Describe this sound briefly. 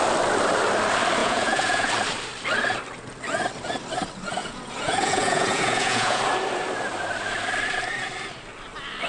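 Traxxas X-Maxx brushless electric RC monster truck driving through a muddy puddle: its motor whine rises and falls with the throttle over water splashing.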